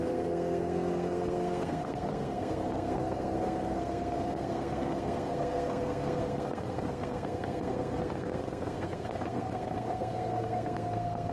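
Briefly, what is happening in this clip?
BMW R 1200 GS's flat-twin boxer engine running as the bike is ridden, over a steady rush of wind and road noise.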